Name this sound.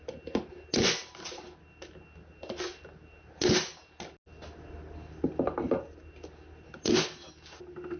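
nail gun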